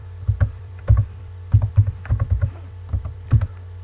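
Computer keyboard being typed on, about a dozen key clicks in uneven clusters as a word is typed out.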